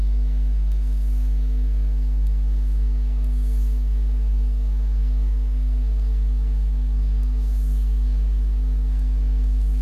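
Steady electrical hum, loud and low, with a ladder of evenly spaced overtones, unchanging throughout.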